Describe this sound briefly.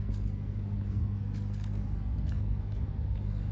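Steady low hum and rumble of city background noise, with a few faint clicks now and then.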